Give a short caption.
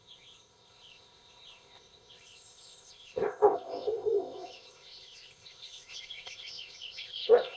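Outdoor dawn birdsong.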